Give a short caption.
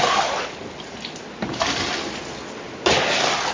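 Shallow floodwater being bailed off a tiled floor with a plastic scoop and tipped into a plastic bucket.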